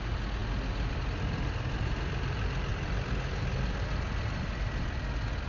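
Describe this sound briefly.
Claas farm tractors driving past in a convoy, their diesel engines giving a steady low drone.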